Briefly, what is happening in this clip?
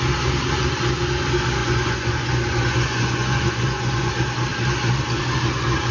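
Turbocharged LS V8, swapped into a Mazda Miata, idling steadily shortly after its first start following an oil-leak repair. Sounds great.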